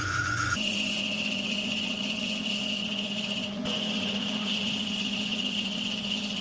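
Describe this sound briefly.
Wood lathe running, a steady motor hum with a high whine.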